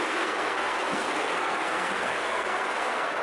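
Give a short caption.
A rushing, water-like noise that swells and ebbs, with a few sharp clicks.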